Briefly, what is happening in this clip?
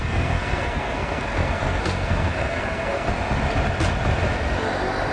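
Triumph Explorer XCa motorcycle's 1215cc three-cylinder engine running with a steady low rumble as the bike rides along a rough dirt track, with frequent short sharp knocks and clicks throughout.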